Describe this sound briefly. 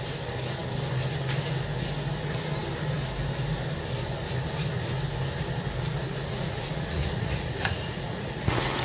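Silicone spatula stirring and scraping a dry, crumbly roasted semolina mixture in a dish: faint, irregular scrapes over a steady low hum.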